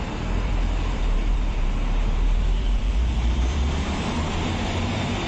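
Bus driving through a road tunnel: a steady low engine rumble mixed with road noise.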